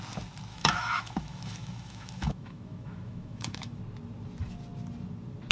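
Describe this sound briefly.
Wooden chopsticks rapidly whisking beaten eggs in a glass measuring cup, a quick run of clicks against the glass.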